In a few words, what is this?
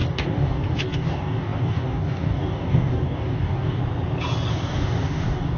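plastic sachet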